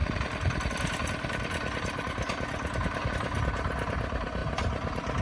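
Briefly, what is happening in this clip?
A small engine running steadily at an even pace.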